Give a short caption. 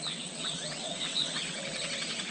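A mix of wild birds calling.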